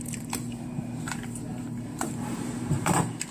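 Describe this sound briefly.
Small tripod and camera-mount parts being handled on a tabletop: scattered clicks and knocks.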